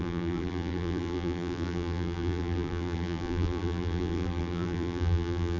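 Steady low rumble of a car driving, heard from inside the cabin: road and engine noise with no words.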